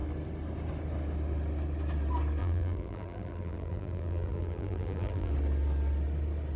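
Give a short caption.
Caterpillar 140M motor grader's diesel engine running steadily as the machine works the dirt road.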